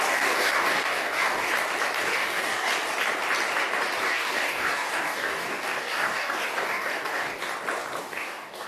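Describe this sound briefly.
Audience applauding.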